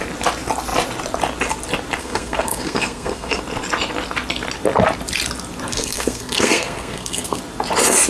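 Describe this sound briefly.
Close-miked eating of sauce-glazed grilled whole chicken legs.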